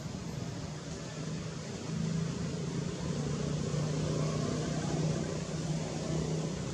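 A low, steady engine hum that grows louder about one and a half seconds in and eases off near the end, over a steady noise.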